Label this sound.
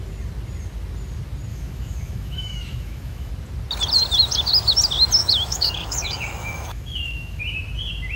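painted bunting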